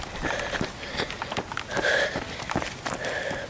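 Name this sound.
footsteps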